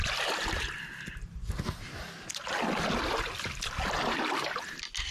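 River water sloshing and splashing against a small inflatable boat, with irregular swashes and low rumbling knocks underneath and a few sharp clicks near the end.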